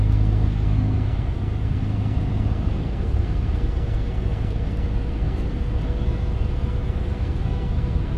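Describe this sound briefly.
Volvo 8900LE city bus driving, heard from inside the passenger cabin.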